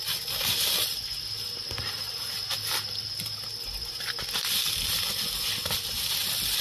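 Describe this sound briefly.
Woven plastic sack rustling and crinkling as hands of green bananas are handled and packed into it, with irregular soft knocks and a few sharper clicks.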